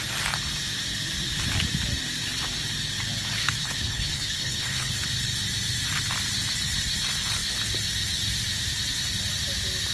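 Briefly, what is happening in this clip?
Steady high-pitched drone of forest insects.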